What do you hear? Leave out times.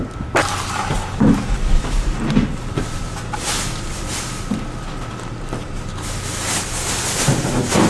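Food-prep clatter: irregular knocks and clinks of kitchen utensils, trays and containers.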